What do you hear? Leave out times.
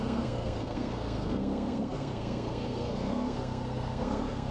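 KTM 400 EXC four-stroke single-cylinder dirt-bike engine running under way, its pitch rising and falling over and over with throttle and gear changes.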